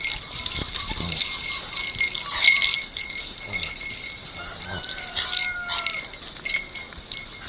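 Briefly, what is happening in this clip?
Akita dogs playing on ice.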